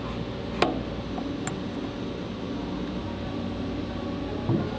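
Steady fan-like hum of a shop room, with a few sharp metallic clicks as steel tooling parts are handled: the loudest about a second in, a fainter one shortly after, and a dull knock near the end.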